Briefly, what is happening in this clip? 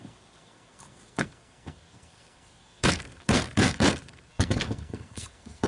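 Rubber mallet tapping a plastic shotgun hull down against a wooden block to seat a shotshell primer flush in its pocket.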